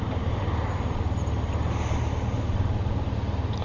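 Motorcycle engine running at low speed with road and wind noise, a steady low hum from the rider's own bike.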